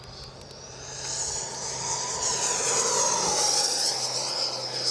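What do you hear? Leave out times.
Sebart Avanti XS RC jet's Schubeler 120 mm electric ducted fan whining as the jet makes a fast pass.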